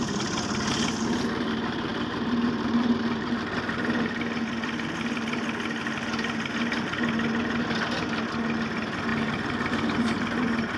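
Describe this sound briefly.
Farm tractor's diesel engine running steadily under way, heard from the driver's seat close to the exhaust stack.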